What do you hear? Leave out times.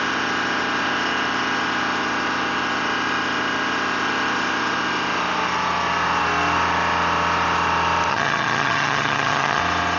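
Diesel engine of a rough-terrain mobile crane running steadily.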